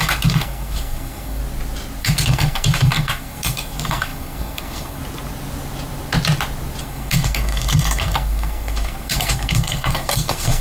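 Typing on a computer keyboard: several short runs of keystrokes, with a pause of about two seconds near the middle.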